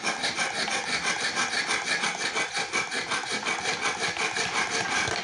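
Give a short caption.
Scissor blade drawn rapidly back and forth through a slot of a BAUM ZINDECH ZRT-400 manual knife-and-scissors sharpener, a fast, even, rhythmic metal-on-abrasive rasping. A few scattered scrapes come first.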